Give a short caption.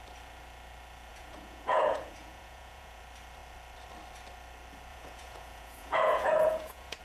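A dog barking.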